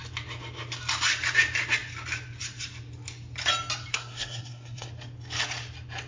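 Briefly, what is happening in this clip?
Old silicone sealant being scraped and rubbed off the joint between a marble shower wall and the floor: irregular scratchy strokes, with a steady low hum underneath.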